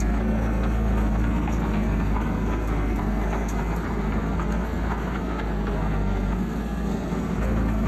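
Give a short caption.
Bulldozer's diesel engine running steadily.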